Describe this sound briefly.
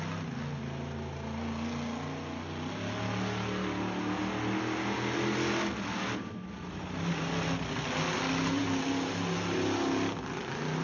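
Monster truck engine revving hard again and again.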